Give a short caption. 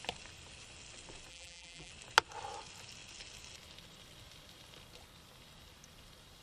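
A rice paddle working through freshly cooked rice in a compact box-shaped electric rice cooker, with a few sharp clicks of the paddle against the pot.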